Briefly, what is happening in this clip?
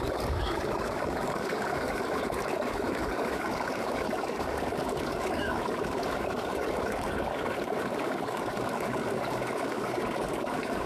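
Water trickling and running steadily, like a small stream or spring outflow.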